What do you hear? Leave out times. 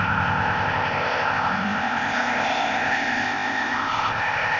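A 2015 Yamaha YZF-R1's crossplane inline-four engine at race pace, heard from the bike itself. The engine note climbs under acceleration and drops back at gear changes and braking, several times over, above a steady rush of wind.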